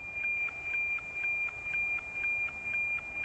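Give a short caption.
NOAA 19 weather satellite's APT image signal, FM-demodulated by an RTL-SDR receiver.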